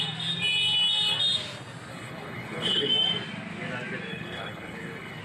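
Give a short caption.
Vehicle horns honking.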